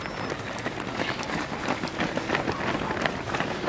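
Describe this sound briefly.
Many runners' footsteps slapping on asphalt as a pack of half-marathon runners passes, a dense, continuous patter of running shoes, with voices in the background.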